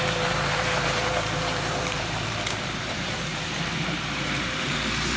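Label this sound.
tractor engine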